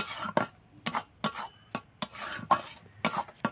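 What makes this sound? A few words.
stirring spatula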